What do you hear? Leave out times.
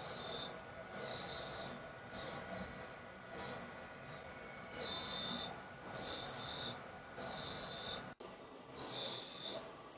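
Tool and cutter grinder's wheel grinding relief on a drill bit turning in a cam relieving fixture.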